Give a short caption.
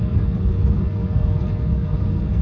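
Cabin noise of a jet airliner taxiing after landing: a steady low rumble from the idling engines, with a few thin whining tones held above it.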